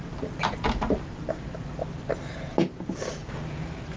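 Table sounds of a meal: a scatter of short clicks and taps from a glass, plate and utensils on a wooden table, the loudest about three seconds in, followed by a brief rustle.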